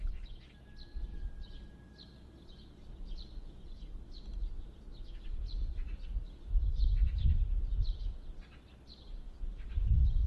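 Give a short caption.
Electric hand mixer running steadily as its beaters whip cream cheese in a glass bowl.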